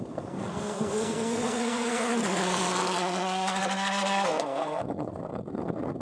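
Rally car passing on a gravel stage. Its engine holds a steady, loud note, drops in pitch as it goes by, then falls away. The sound changes abruptly about four and a half seconds in to a rougher rush of noise with no engine tone.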